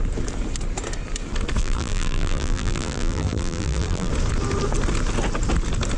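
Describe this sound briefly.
Riding noise from an electric mountain bike rolling fast over a dirt singletrack: tyre rumble and frequent clicks and rattles from the bike over bumps, under heavy wind buffeting on the microphone.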